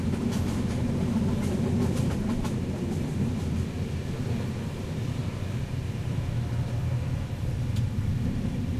TRAIN INTERION OPEN WINDOW
Sound recording of the interior of a moving train with the compartment window open
rail, railroad